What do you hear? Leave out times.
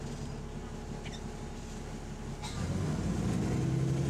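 Double-decker bus diesel engine heard from the upper deck with an exhaust leak: it runs steadily with a low rhythmic pulsing.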